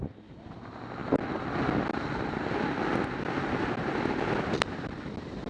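Wind rushing over the microphone of a camera on a moving sport motorcycle, with the bike's running engine beneath it. The noise dips briefly just after the start, then builds and holds steady, with a couple of sharp clicks along the way.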